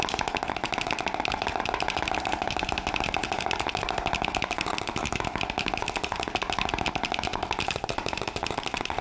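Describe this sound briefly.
Rapid fingertip tapping on a jar with a black lid, held right against the microphone.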